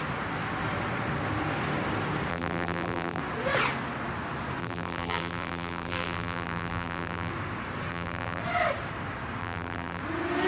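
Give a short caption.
Steady outdoor background noise with road traffic, cut by several short rising whines from the FPV miniquad's motors on throttle punches.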